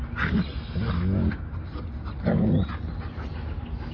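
Two German Shepherds play-fighting, giving short bursts of low growling three times; the last burst, about two and a half seconds in, is the loudest.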